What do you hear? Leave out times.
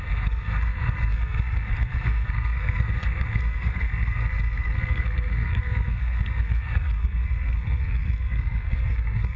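Honda VFR750's V4 engine running under way, under heavy wind rumble on the microphone.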